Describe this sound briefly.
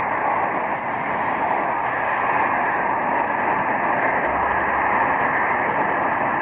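Steady AM radio static hiss from the small speaker of a Sangean portable radio tuned to the AM band, with no programme audio coming through.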